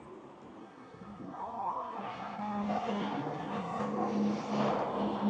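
A motor vehicle going by, its steady engine hum and road noise growing louder from about one and a half seconds in.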